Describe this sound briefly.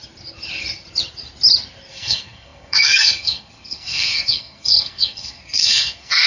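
A flock of parrots calling from a tree: many short calls at irregular intervals, some coming in quick bunches.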